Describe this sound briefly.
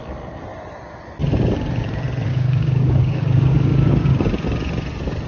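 A small motorcycle engine running as it rides along, its low hum rising and falling.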